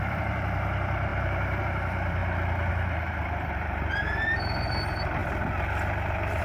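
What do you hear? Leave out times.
Al-Ghazi tractor's diesel engine running steadily under load while driving a rear-mounted rotavator that churns the soil.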